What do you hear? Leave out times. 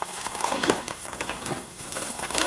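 Plastic tarpaulin fish-pond liner crinkling and rustling as it is unfolded and handled, in irregular crinkles and swishes.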